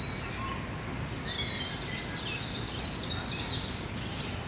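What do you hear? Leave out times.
Several small songbirds singing and chirping over one another in a spring woodland chorus, over a steady low background rumble.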